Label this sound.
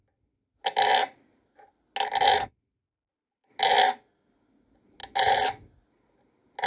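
file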